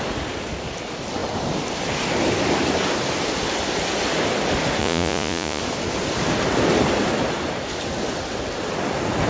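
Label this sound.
ocean surf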